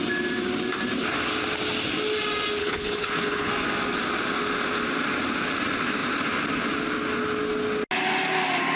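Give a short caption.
Heavy diesel forestry machinery working under load: first a wheeled feller buncher running as its head grips and cuts a tree.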